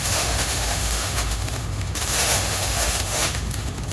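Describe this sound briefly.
Clear plastic bag crinkling and rustling on and off as a child pulls a rubber mask out of it.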